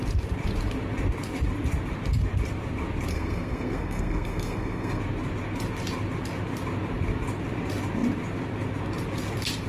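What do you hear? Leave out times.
Plastic mirror cube being turned by hand: irregular clicks and clacks of its layers, in short quick runs with pauses between, over a steady low hum.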